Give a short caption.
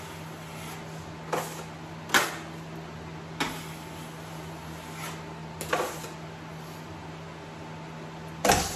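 Drywall knife and trowel working joint compound across a wall in a skim coat.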